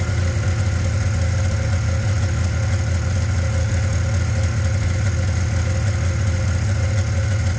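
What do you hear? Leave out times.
Polaris XLT three-cylinder two-stroke snowmobile engine idling steadily while warm, its three carburetors being synchronized.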